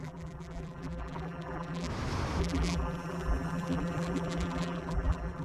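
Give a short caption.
Ocean surf at the water's edge.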